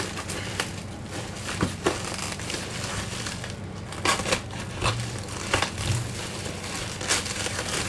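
Shipping packaging being handled and unwrapped, crinkling and crumpling in irregular crackles and rustles as a parcel is opened.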